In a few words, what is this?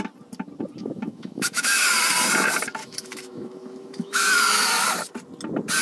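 cordless drill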